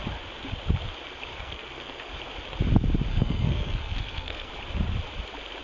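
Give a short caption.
Open stream water rushing steadily between ice shelves.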